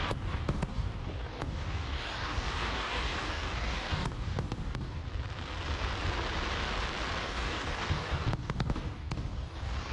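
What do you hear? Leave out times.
Aerial fireworks bursting.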